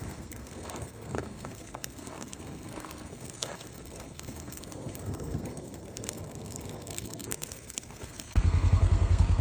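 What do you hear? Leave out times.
A drip torch's flame and dry leaf litter crackling and rustling as the leaves are lit.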